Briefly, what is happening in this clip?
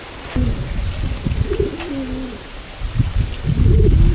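Low, wavering animal calls.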